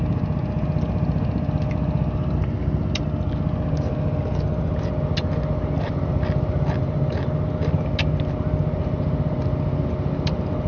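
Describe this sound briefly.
A boat engine running steadily at low speed, with many light clicks and taps scattered through it.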